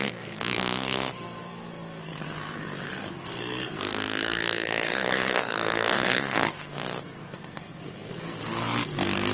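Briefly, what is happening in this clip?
Racing ATV (sport quad) engines revving hard and shifting as the quads pass, the pitch rising and falling over and over.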